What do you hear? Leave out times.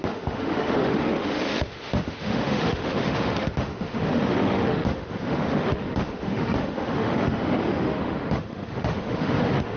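Aerial fireworks shells bursting in quick succession, many sharp bangs over continuous crackling, echoing off the surrounding mountains.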